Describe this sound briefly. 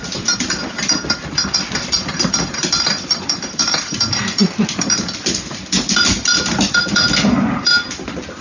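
A litter of whippet puppies and an adult whippet scrabbling on a hard floor, claws clicking.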